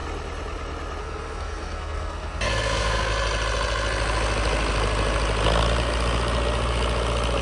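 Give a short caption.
T-40 tractor's diesel engine running at a steady speed while the tractor works through deep snow.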